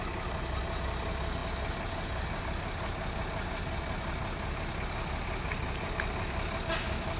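Diesel engine of a coach bus idling steadily, heard at its open rear engine bay while it is checked for loss of power. A couple of short sharp clicks come near the end.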